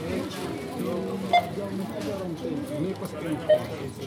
Recordist: Saso Puckovski
Description: Close to the supermarket entrance. People in line talking, scanning sounds and groceries being bagged. Recorded with ZOOM H2N Handy Recorder.